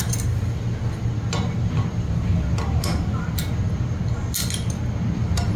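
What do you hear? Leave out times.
Hex key working the chainring bolts of a bicycle crankset loose: scattered light metallic clicks as the key seats and turns.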